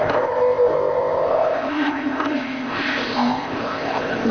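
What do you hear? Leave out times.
Hillclimb race car engines at full throttle, one car after another: first an Opel Kadett.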